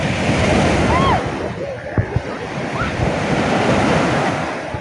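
Small sea waves breaking and washing up on a sandy shore, the surf swelling and easing in slow surges.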